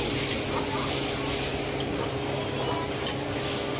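Sauce sizzling in a hot wok while a steel ladle stirs and scrapes through it, with a few light ladle knocks against the wok midway. A steady low hum runs underneath.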